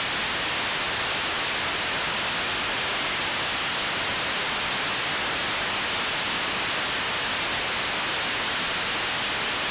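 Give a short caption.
KSLV-II (Nuri) 7-tonne-class kerosene/liquid-oxygen rocket engine in a steady-state hot-fire burn on a test stand. Its exhaust makes a constant loud rushing hiss, strongest in the high range, with no change in level.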